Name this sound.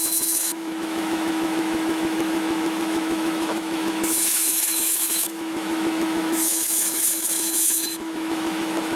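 welder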